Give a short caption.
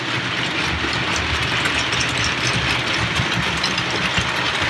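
OO-gauge model trains running on the layout track: a steady electric motor whirr with a rapid run of small clicks from the wheels on the rails.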